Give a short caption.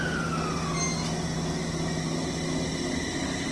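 The traction inverter and motors of a JR East E721 series 1000 subseries electric train whining as it moves slowly along the platform.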